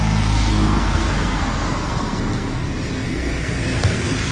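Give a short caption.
Road traffic.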